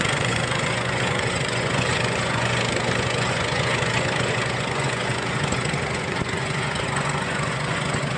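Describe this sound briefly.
Small engine driving a portable rice thresher, running steadily at constant speed.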